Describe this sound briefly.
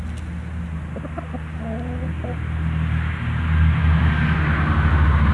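Young Light Brahma roosters clucking in short bursts.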